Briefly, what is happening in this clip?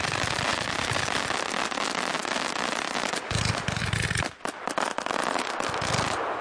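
Fireworks display: a rapid barrage of aerial shell bangs and crackling.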